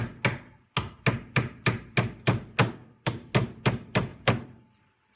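Claw hammer driving nails into an OSB beehive box: a rapid run of strikes, about three a second, with two brief pauses, stopping about four and a half seconds in.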